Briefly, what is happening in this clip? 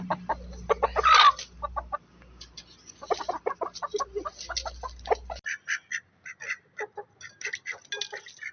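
Aseel chickens clucking in quick runs of short notes.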